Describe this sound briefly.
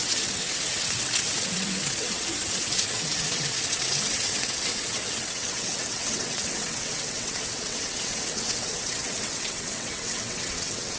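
Makchang (pork intestines), pork belly, garlic and peppers sizzling steadily on a round griddle pan, with scattered faint pops and crackles.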